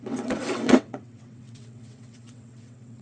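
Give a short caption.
Metal clanking and clattering as a Volkswagen 1600 crankshaft.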